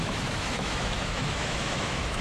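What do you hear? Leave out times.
Steady rush of wind on the microphone and shallow seawater at the shoreline.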